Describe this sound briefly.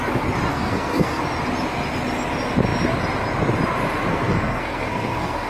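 SBB fire-fighting and rescue train rolling past, its wagons rumbling steadily on the rails with a few sharp clicks.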